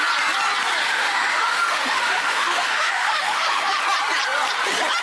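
Audience laughing, many voices at once, holding steady throughout.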